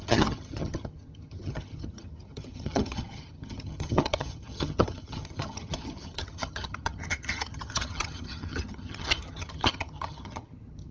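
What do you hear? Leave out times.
Paper gift bag and cardboard perfume box being handled and opened.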